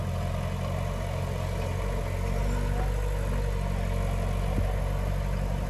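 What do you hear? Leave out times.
Heavy diesel engine of earthmoving machinery running steadily at an even pitch.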